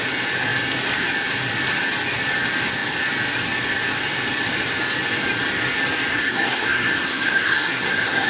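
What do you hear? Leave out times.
PVC shrink-film printing machine running steadily: an even mechanical din from its turning shafts, rollers and drive, with several steady high whining tones over it.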